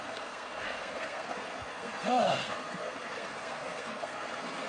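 River water rushing steadily. About two seconds in, a person gives one short, loud cry that rises and falls in pitch.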